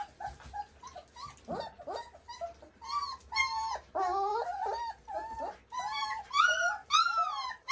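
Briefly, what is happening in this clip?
Three-week-old Mioritic shepherd puppies whining and yelping at feeding time: short arched cries that start faint and sparse.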